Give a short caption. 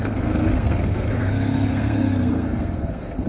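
Enduro dirt bike engine running hard as it is ridden over rough ground, its note rising and falling with the throttle and dropping away briefly several times.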